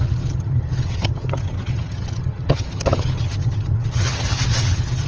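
Leaves and stems rustling and crinkling with a few sharp snaps, from hands picking turkey berries off the bush; the crackling grows louder about four seconds in.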